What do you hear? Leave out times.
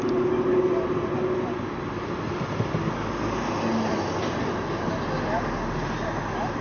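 City street ambience: steady traffic noise mixed with indistinct voices of a small group.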